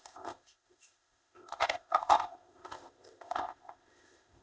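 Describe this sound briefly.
A string of separate handling sounds.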